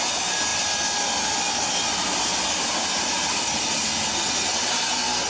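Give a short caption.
Power woodworking tools cutting boards in three spliced stretches.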